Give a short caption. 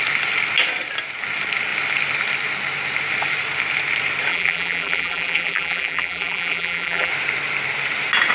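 Chopped onion, garlic, chilli flakes and curry leaves sizzling in hot oil with mustard seeds, the frying starting suddenly as they are tipped into the pan. It keeps going as the mixture is stirred with a wooden spoon, with a few light knocks of the spoon against the pan.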